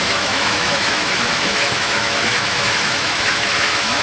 Brandenburger Vorstadt, Potsdam - flow
gurgling gush of water in a big, iron pipe. mics touching the surface of the pipe.